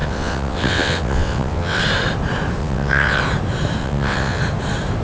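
A woman's quick, ragged gasping breaths, about two a second, the panicked breathing of someone sobbing in distress, over a low steady rumble.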